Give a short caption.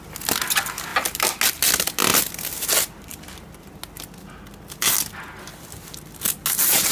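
Foam packing sheet and plastic wrap rustling and crinkling in irregular bursts as a black plastic part is unwrapped by hand.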